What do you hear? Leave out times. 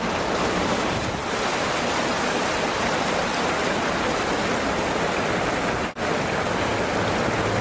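A steady, loud rushing noise of the kind wind or moving water makes.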